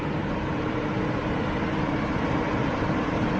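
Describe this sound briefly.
Idling engines of queued cars and a coach bus: a steady hum with one constant droning tone.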